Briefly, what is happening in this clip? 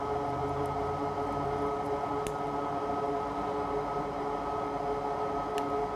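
Steady hum of a small fan-driven machine on a repair bench, holding several fixed tones, with a few faint clicks and taps.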